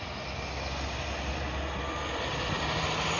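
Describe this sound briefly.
A line of tow trucks, flatbeds and a heavy wrecker, drives past one after another, their engines and tyres rumbling steadily.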